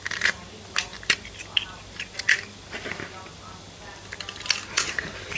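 Plastic highlighter pens being handled: scattered light clicks and taps, with a sharper click about two seconds in.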